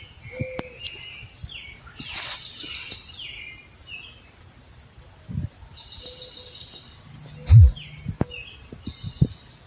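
Outdoor ambience of birds chirping in short scattered calls over a steady high insect trill, with one dull low thump about eight seconds in.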